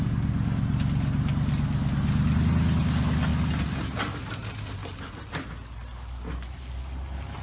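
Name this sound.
truck engine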